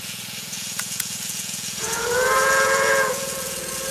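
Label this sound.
rail bike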